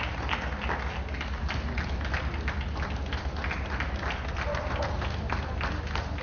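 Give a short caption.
Audience applauding steadily: a dense patter of many hand claps.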